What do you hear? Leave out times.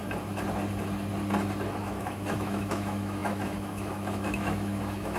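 Front-loading washing machine's drum motor running with a steady hum while the drum turns and tumbles wet laundry during the wash cycle.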